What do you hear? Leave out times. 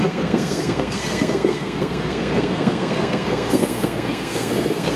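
Air horn of an EMD F-unit diesel locomotive sounding a chord in three blasts.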